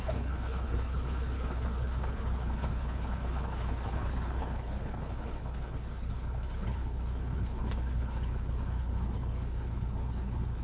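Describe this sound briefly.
Cessna 172's piston engine and propeller running steadily, heard from inside the cockpit as the plane rolls along the ground: a loud, even, low drone.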